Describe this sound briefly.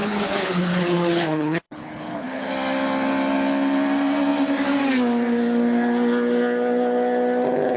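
Rally car engines running hard.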